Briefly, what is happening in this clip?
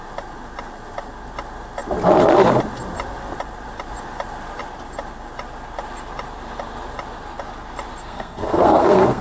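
Car cabin road and engine noise in the rain.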